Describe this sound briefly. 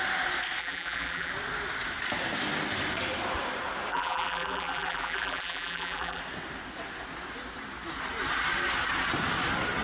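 Ice hockey play in an indoor rink: distant voices of players and spectators.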